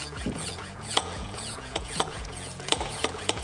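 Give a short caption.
A Power Bleeder brake pressure bleeder being pumped up on the master cylinder reservoir.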